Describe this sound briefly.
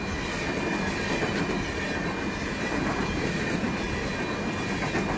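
Freight train coal cars rolling past close by: a steady rumble of steel wheels on rail with clickety-clack over the joints and a thin, steady high squeal from the wheels.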